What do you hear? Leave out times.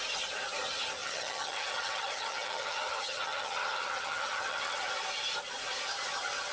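Jasic Cut 45 air plasma cutter's torch cutting sheet metal on a DIY CNC table: a steady hiss and crackle with a faint whine in it, running without a break.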